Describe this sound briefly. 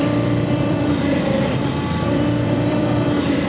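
Power hammer pounding a red-hot steel bar through a ball-shaped top tool: a fast, unbroken run of blows over a steady mechanical hum from the machine.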